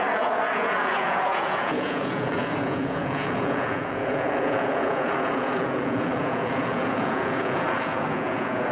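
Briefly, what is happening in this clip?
Loud, steady jet noise from an F-22 Raptor's twin afterburning turbofan engines as the fighter flies its demonstration overhead.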